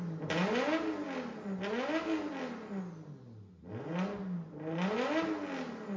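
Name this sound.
car engine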